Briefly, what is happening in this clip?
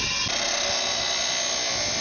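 Handheld electric power tool running in several bursts.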